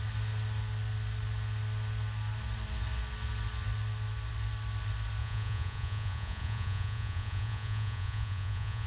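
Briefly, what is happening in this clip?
Brushless electric motor and propeller of a Radian Pro RC glider running steadily under power, a constant drone with wind rush, picked up by a camera mounted on the plane.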